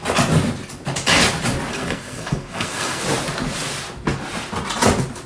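Cardboard shipping box being opened by hand: packing tape peeled and torn off the top, with several short rips and a longer stretch of tearing through the middle, along with rustling and scraping of the cardboard flaps.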